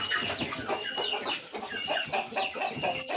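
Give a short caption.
Chickens clucking.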